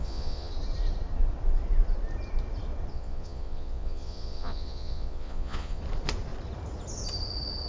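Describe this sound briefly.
Spring forest ambience with a steady low rumble and small birds singing and calling in short high phrases.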